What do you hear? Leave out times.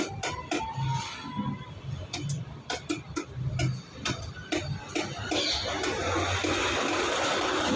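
Domestic pigeon pecking rice from a metal bowl: a run of irregular sharp clicks as its beak strikes the grains and the bowl.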